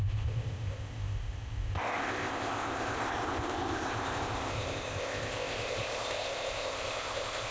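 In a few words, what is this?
car engine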